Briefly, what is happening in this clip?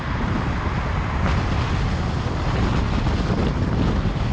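Steady road and wind noise of a car driving, a dense low rumble with wind buffeting the microphone.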